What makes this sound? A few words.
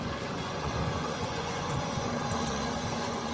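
tractor engine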